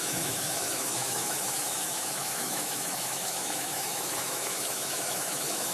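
Hot oil sizzling with a low, steady hiss as semolina puris (golgappe) deep-fry in a kadhai.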